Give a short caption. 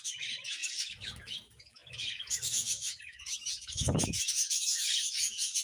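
A flock of budgerigars chirping and chattering continuously in a busy, fast warble, with a few low thumps among it.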